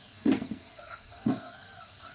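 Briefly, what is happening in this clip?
Steady, high-pitched chorus of insects, broken by three sharp knocks.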